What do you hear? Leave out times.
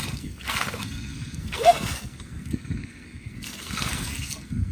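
Hands and bare feet splashing and sloshing in shallow muddy water in a rice-field ditch, in several separate surges, while feeling for catfish.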